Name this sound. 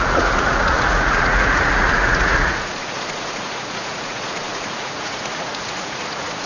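rain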